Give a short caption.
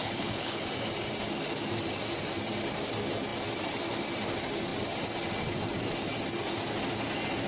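Twin Allison T56 turboprop engines of a Grumman C-2 Greyhound running steadily on a carrier catapult before launch: a constant loud propeller drone with a high turbine whine over it.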